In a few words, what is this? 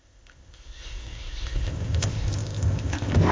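canoe paddle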